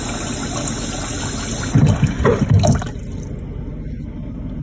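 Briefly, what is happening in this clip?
Kitchen tap running into a stainless steel pot of brown rice being rinsed.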